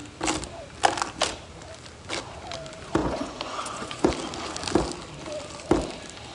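Homemade white slime being kneaded by hand against a tabletop: faint, irregular sticky clicks and pops as it is pressed down and pulled up off the surface.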